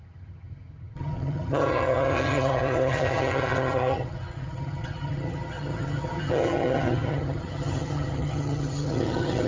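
Freight locomotive horn sounding over the rumble of a passing train. From about a second in: one long blast of about two and a half seconds, a short blast, then another blast starting near the end.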